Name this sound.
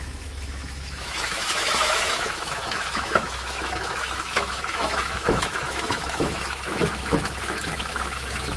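water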